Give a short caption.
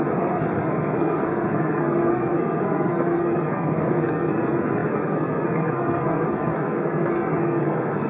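Airbus A320 jet engines running at taxi power, heard inside the cabin over the wing.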